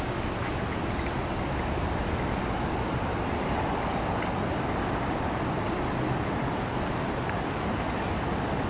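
Steady outdoor background noise: a continuous, even roar with no clear source standing out, and a few faint high ticks now and then.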